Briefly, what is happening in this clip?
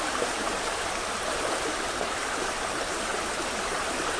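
A river flowing with a steady, even rush of water.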